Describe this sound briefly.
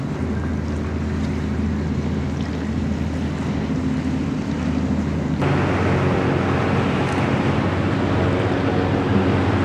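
Steady low drone of a boat engine, with water splashing and wind on the microphone.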